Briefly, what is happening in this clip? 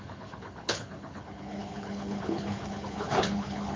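Hotpoint Ariston and Rainford front-loading washing machines on a wash cycle: a steady drum-motor hum with clothes and water sloshing in the drums.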